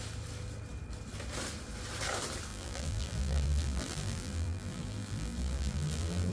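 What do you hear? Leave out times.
Thick plastic foil crinkling and rustling in irregular short crackles as a sticky chocolate biscuit mixture is pressed and spread on it by hand, over a low steady rumble.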